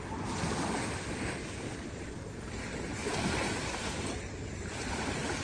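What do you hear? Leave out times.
Small Gulf of Mexico waves washing onto a sandy beach.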